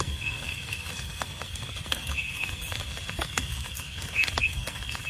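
Night ambience: a steady high-pitched insect drone, with short chirping calls from frogs or insects several times, over a low rumble. Scattered light taps, like drips on the tent fabric, run through it.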